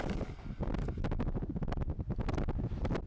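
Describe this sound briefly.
A drone's electric motors whine, their pitch rising and falling.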